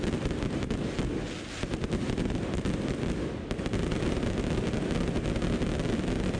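Fireworks display: a dense, continuous barrage of shells bursting and crackling, loud throughout, dying away near the end.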